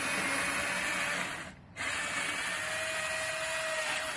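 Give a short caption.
Milwaukee M18 Fuel 16-inch cordless brushless chainsaw running and cutting into a small tree trunk, a steady electric whine with the chain rattling through the wood.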